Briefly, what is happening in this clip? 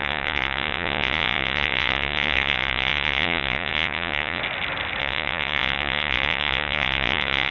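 Steady wind noise on a camera microphone mounted on a road bike moving at race speed, mixed with road noise.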